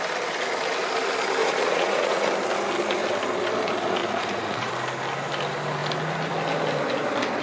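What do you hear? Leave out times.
H0 scale model train, a TE-109 diesel locomotive with passenger wagons, running along layout track: a steady running noise full of fine clicks of the wheels on the rails, starting suddenly and growing slightly louder.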